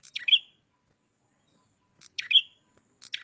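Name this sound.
tailorbird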